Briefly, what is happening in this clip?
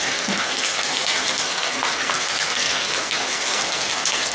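Steady, gentle rain hissing.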